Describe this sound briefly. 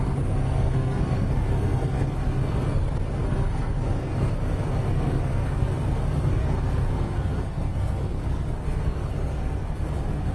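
Semi truck's diesel engine and tyres at steady highway cruising speed: a constant low engine drone under road noise, heard from inside the cab.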